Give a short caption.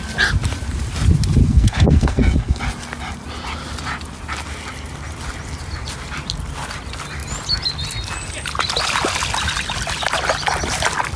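A dog's noises close by.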